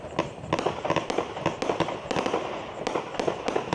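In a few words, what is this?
firework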